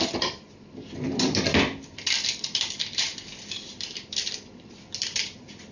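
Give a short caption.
A spatula scraping and knocking as brownie squares are cut out and lifted onto a plate: a run of short scrapes and clicks.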